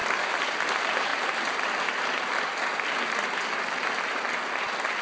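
Theater audience applauding, a dense steady patter of many hands clapping that eases slightly near the end.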